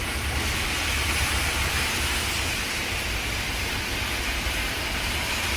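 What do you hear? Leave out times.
Steady hiss of rain and traffic on a wet city street, with a continuous low rumble underneath.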